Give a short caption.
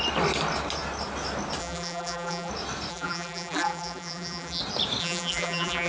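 A metal spatula scraping and clinking against metal cookware, with a few sharp clinks standing out. Behind it runs a steady, fast, high insect trill, with a few short falling chirps now and then.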